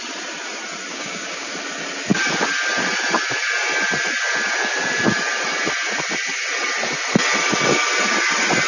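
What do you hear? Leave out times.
Horizontal band sawmill running, its blade cutting through a large hardwood log with a steady high whine and hiss.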